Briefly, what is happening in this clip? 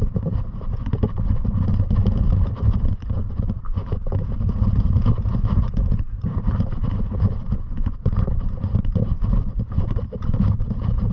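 Wind buffeting the microphone in a steady low rush during a fast downhill run, with a constant stream of small clatters and scrapes.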